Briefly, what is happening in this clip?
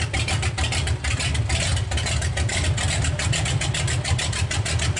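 Supercharged big-block Chevy V8 in a hot rod coupe idling loud and lumpy.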